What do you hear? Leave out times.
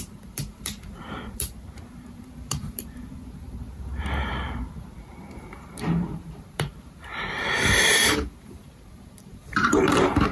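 Bootleg Lego-type plastic building bricks clicking and clattering as they are picked out and pressed together. Sharp single clicks are scattered through.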